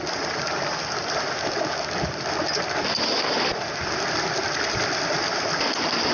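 Sea water rushing and lapping along the hull of a sailboat under way, as a steady wash of noise with a couple of short sharp knocks.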